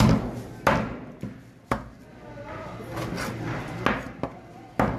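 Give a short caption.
Heavy blade chopping through a fish head on a wooden chopping block.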